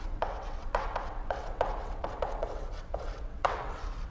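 Chalk writing on a blackboard: a string of about a dozen short, irregular taps and scrapes as numbers and brackets are written, over a steady low hum.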